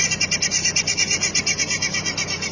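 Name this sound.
bird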